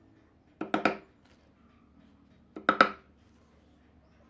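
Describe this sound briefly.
Claw hammer driving wooden dowels into drilled holes in a pine board.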